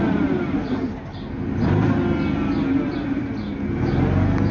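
Forklift engine driving its hydraulic pump: the revs fall away in the first second, a knock comes about two seconds in, and the revs climb again near the end as the mast begins lifting the clamp attachment.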